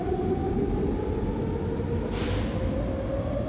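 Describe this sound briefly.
Metro train accelerating away from the platform, its traction motors giving a whine that climbs steadily in pitch over a heavy rumble of wheels on rails.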